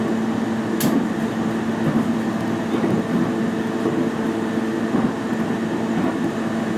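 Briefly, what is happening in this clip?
Running noise heard inside a JR East E233-0 series electric multiple unit at a steady pace.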